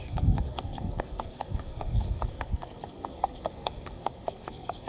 Dyrehaven horseshoe waltzer
The Dyrehaven hosts a lot of very old trees, a flock of freely straying deer and some waltzer dancing horses.
Region Hovedstaden, Danmark